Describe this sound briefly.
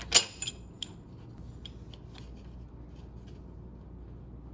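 A few sharp clicks of metal and plastic as an angle gauge is set against a table saw blade.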